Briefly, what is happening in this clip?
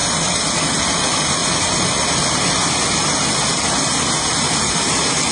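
Small waterfall.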